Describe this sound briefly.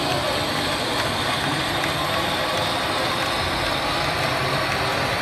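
Steady running noise of model freight trains rolling along a layout's track, under the even background din of a busy show hall.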